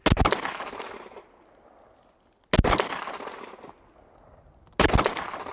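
Three single gunshots from a Flux Raider-X (a SIG P320 sub-gun conversion), fired at a slow, even pace about two and a quarter seconds apart. Each shot trails off over about a second.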